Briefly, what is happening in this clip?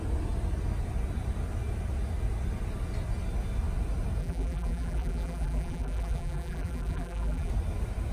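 Steady low rumble and hiss of the background noise in an Airbus A330 flight deck, unchanging throughout.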